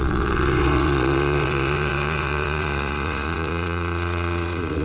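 A steady mechanical drone like an engine running, made of several tones, a few of them slowly rising in pitch; it cuts off abruptly at the end.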